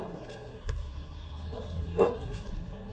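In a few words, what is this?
dog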